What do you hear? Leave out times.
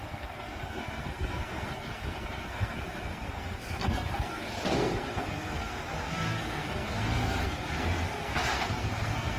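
Diesel engine of a Mack McNeilus front-loader garbage truck running loud as the truck drives up and manoeuvres.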